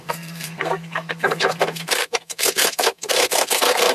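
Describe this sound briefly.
A few sharp knocks of wooden chair parts being set in place.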